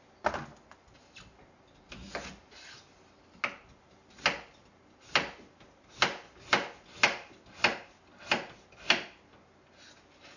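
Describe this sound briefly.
Kitchen knife cutting through a peeled daikon radish onto a wooden cutting board.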